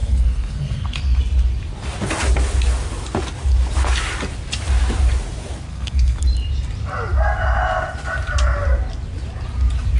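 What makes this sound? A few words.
rooster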